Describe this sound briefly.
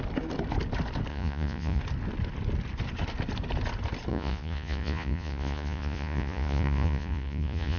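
Mountain bike riding fast down a rough trail: wind buffeting the microphone under a constant crackle of tyres on the trail surface and the bike rattling over bumps.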